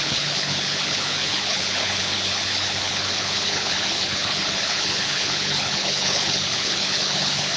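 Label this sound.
car wash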